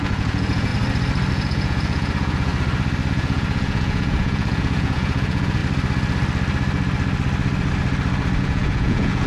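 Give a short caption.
MT8-070 Mini walking tractor's engine running steadily while ploughing.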